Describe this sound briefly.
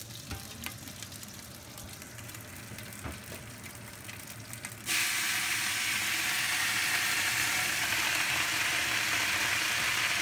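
Chopped Napa cabbage sizzling in hot oil in a stainless steel pot.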